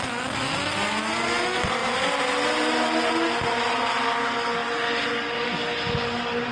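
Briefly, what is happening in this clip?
Two drag cars launching off the line and accelerating down the strip.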